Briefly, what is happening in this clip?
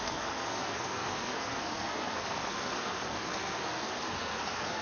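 Heavy rain falling steadily on leafy vegetation and wet ground.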